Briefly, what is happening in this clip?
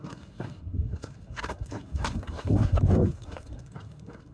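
Footsteps on a hard surface during a dog walk, irregular and unevenly spaced.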